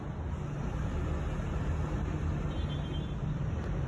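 Steady low background rumble with no distinct splashes.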